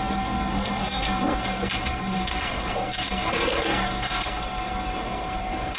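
Small plastic zip-lock bags filled with diamond painting drills being handled and set down on a table: faint crinkling and light taps, a longer rustle in the middle, and a sharp click near the end, over a faint steady hum.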